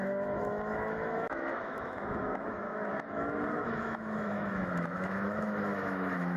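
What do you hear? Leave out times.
Rally cars going past at full throttle on a stage, one after another.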